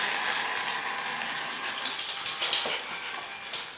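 Small geared motor of a toy mouse whirring with rattling clicks; it stops about three seconds in.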